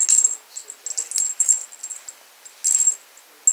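Small bell on a cat toy jingling in short irregular bursts as a cat bats at the toy.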